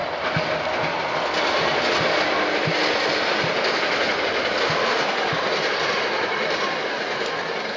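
A steady rushing noise that swells slightly in the middle, with a few scattered dull low thuds.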